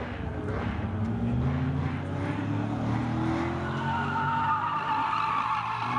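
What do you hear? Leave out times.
Toyota MR2 drifting: the engine revs up.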